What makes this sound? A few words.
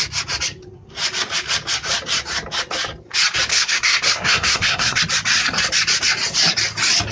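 sandpaper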